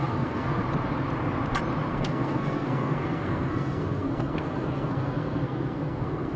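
Car driving, with steady road and engine noise and a couple of faint clicks about one and a half seconds in.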